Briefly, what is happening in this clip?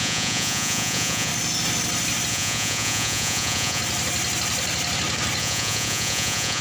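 Sawmill saw running steadily and cutting a log into boards, a continuous machine drone with the rasp of the blade in the wood.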